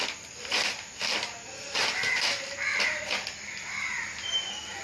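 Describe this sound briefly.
Plastic bag crinkling and rustling in quick, irregular bursts as kittens paw at it and crawl inside it.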